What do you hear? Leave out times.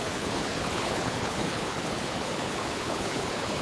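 Loud, steady rushing of water, a continuous even roar with no distinct splashes or impacts.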